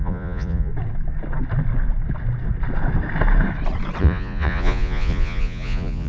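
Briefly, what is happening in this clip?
Boat motor running steadily, with water and wind noise and a few knocks.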